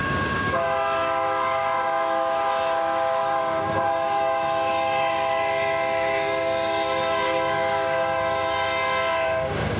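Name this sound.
train horn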